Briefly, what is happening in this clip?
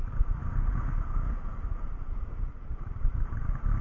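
Wind buffeting and road noise from a moving vehicle, picked up by an action camera's own microphone as a steady rumble with no clear engine note.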